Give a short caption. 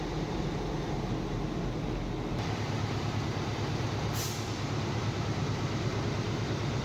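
Diesel locomotive engine running loudly and steadily during a hot-engine test in the loco shed.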